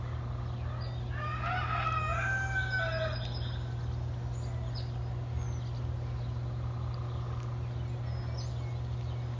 Soundscapes > Nature
Rich morning, soundscape 04/14/2023
farm, morning, ambience